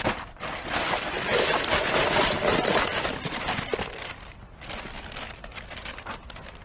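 Thin plastic bag crinkling as it is shaken out, with a bagful of small plastic litter (bottle caps, wrappers, toys) tumbling and rattling into a fabric bin. It is loudest for the first three seconds or so, then drops to occasional rustles.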